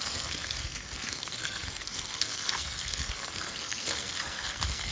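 Garden hose spraying water steadily onto a large dog's wet coat, the runoff splashing onto muddy ground.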